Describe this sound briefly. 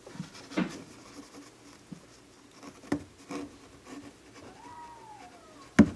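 A kitten batting at and scrambling after a dangled rope inside a carpeted cat tower: scattered knocks and thumps.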